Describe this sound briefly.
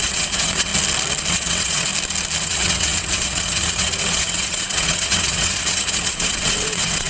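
Converted industrial electric motor of a homemade coil-winding machine running steadily, a high whir over a low hum, as it winds magnet wire onto an electric fan's stator coil.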